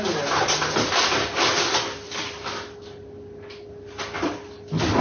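A refrigerator being searched: light knocks and clatters of things being moved, a quieter stretch with a faint steady hum, then a louder low thump near the end as a door is shut.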